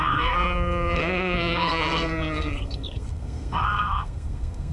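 Sheep bleating: several long bleats overlap through the first three seconds, then one shorter bleat comes about four seconds in. A low steady rumble runs underneath.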